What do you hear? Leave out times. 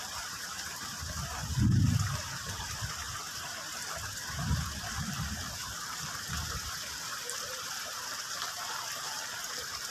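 Steady heavy rain falling on tree and banana leaves, an even hiss without pauses.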